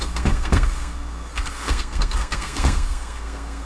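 About a dozen quick, irregular key clicks as the division 0.28 ÷ 0.2105 is typed into a calculator, over a steady low hum.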